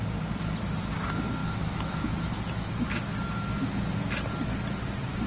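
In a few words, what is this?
vehicle engine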